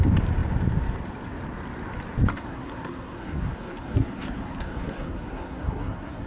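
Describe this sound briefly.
Wind gusting across the microphone.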